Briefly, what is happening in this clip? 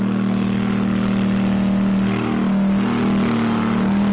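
Garden tractor engine running flat out, a loud steady drone, as it drags a weight-transfer sled.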